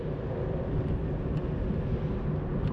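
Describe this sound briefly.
A bicycle rolling along an asphalt cycle path: steady tyre and wind noise, with road traffic in the background.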